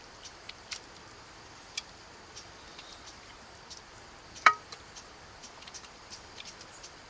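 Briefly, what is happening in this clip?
Metal ladle working in a pot of soup and against a metal cup as soup is served: scattered light ticks and clinks.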